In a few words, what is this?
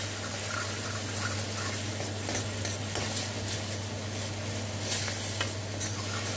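frying food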